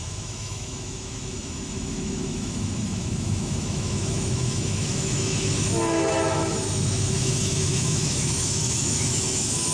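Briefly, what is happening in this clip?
Approaching Norfolk Southern diesel locomotive sounding its multi-note horn in blasts.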